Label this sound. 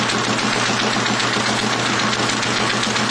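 friction feeder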